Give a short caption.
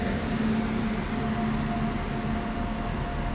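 Indian Railways WAG-9 electric locomotive moving past at close range, shunting a rake of coaches. Its steady hum, with two held tones, runs over the noise of wheels on rail.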